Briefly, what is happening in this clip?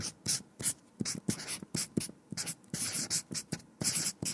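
Marker writing.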